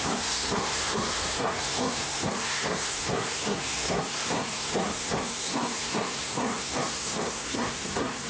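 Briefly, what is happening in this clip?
BR Standard Class 4 4-6-0 steam locomotive working slowly past with its cylinder drain cocks open: a loud steam hiss with regular exhaust beats.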